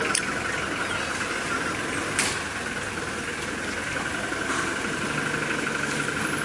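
A vehicle engine idling steadily, with one sharp click about two and a half seconds in.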